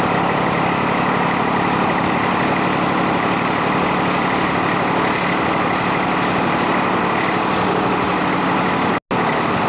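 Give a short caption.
Class 14 diesel-hydraulic locomotive's Paxman Ventura engine working hard as the locomotive gets under way, heard from the cab window.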